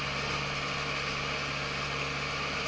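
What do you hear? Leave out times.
Diesel engine of an ISEKI TJV tractor running steadily under load as it tills with a rear rotary, heard from inside the closed cab as a constant hum.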